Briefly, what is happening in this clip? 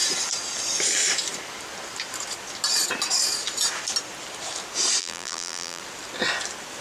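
Cutlery scraping and clinking against dishes while someone eats: irregular short scrapes and clicks.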